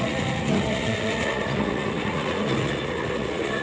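A two-bladed military utility helicopter flying low past, with loud, steady rotor and turbine noise.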